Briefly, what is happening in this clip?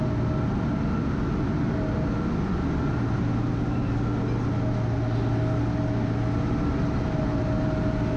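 MacLean underground rock bolter running steadily as it trams slowly forward in the cab.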